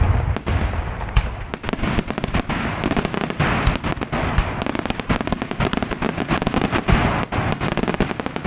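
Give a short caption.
Daytime aerial fireworks display.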